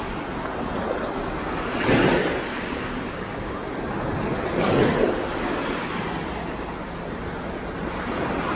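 Small waves breaking and washing up onto a sandy shore, with a louder wash about every three seconds over a steady rush of surf.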